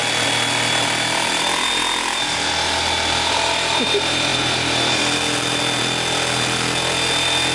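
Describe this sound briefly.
Corded jigsaw running continuously as its blade cuts along a traced line through a thin white panel, with a steady high whine.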